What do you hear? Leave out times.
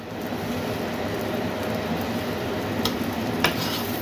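Aloo paratha sizzling in oil on a cast-iron tawa.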